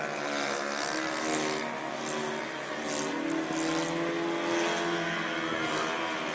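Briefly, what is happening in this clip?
Radio-controlled Gee Bee model airplane in flight, its engine and propeller droning steadily while the pitch rises and falls.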